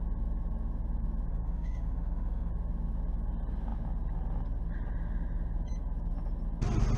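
Idling fire-apparatus engine giving a steady low hum, with a short high beep about every four seconds. Near the end the sound switches abruptly to louder, rougher noise.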